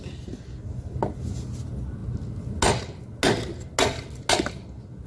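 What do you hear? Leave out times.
Steel club hammer striking a cold chisel to chip a hole through a concrete floor.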